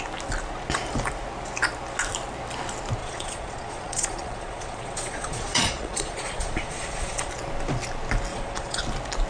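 Close-miked mouth sounds of a man chewing a mouthful of pizza: soft, wet chewing with scattered small clicks, and one sharper click about five and a half seconds in.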